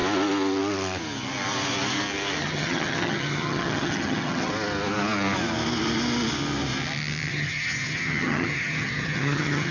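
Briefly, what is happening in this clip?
Several racing motorcycle engines revving up and down as the bikes race around the circuit, their pitch rising and falling as they accelerate, shift and pass.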